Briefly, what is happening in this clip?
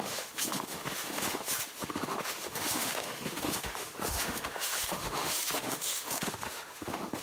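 Footsteps crunching through snow, a steady run of steps as a person walks through brush.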